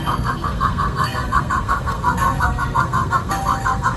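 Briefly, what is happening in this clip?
HO scale model steam locomotive's sound decoder playing fast, rhythmic steam chuffs through its small speaker.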